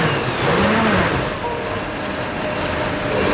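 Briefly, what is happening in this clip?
1960 Buick Electra 225's 401 cubic-inch Nailhead V8 (Wildcat 445) just after starting.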